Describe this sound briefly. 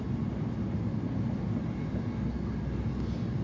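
Passenger train running along the track, heard from inside the carriage: a steady low rumble.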